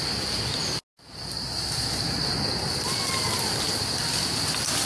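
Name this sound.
insects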